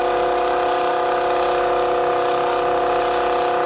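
Pulling tractor's engine running under load at a steady, unchanging pitch, a continuous mechanical drone with no revving up or down.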